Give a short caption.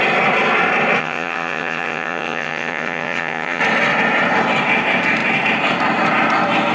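Lionel VisionLine Niagara 4-8-4 O-gauge model steam locomotive and its passenger cars running along the layout track with a steady rolling, clattering sound.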